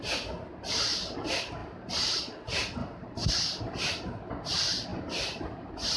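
Bhastrika pranayama (bellows breath): forceful, rhythmic breathing in and out through the nose at a quickened pace, hissing, with about one in-and-out pair every second and a bit, each a stronger breath followed by a weaker one. A single short knock about three seconds in.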